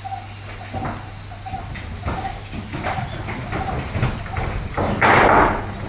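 Insects chirping steadily in a fast high-pitched pulse, with a sudden loud scraping rustle about five seconds in and a smaller one a second later.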